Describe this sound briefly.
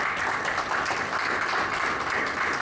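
Audience applauding.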